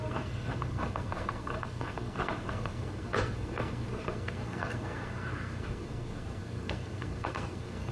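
Scattered light clicks and ticks of a small screwdriver and tweezers working screws out of a Lenovo ThinkPad X250's plastic bottom cover. One sharper click comes about three seconds in, and there is a faint scrape a little later.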